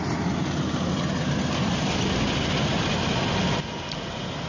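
Kubota DC-105X rice combine harvester running steadily as it cuts rice, its diesel engine and threshing machinery giving a continuous hum; the sound drops a little in level near the end.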